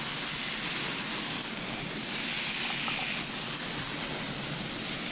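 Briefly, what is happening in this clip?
Fingers running through long, dry hair and massaging the scalp close to the microphone: a soft rustling swish that swells and eases with each slow stroke.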